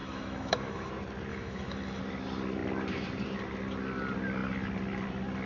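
A steady machine-like hum, even and unchanging, with a single sharp click just under half a second in.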